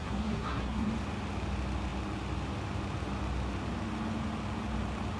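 A steady low rumble with a faint, constant hum over it, and no distinct events.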